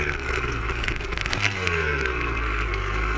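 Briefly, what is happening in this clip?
Motocross dirt bike engine heard on board, revving up and dropping back again and again as the bike is ridden around the track.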